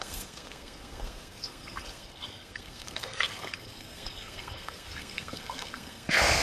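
Water at a pond's edge: small drips and trickles, then near the end a louder swoosh of water lasting about a second as a landing net is swished through the shallows.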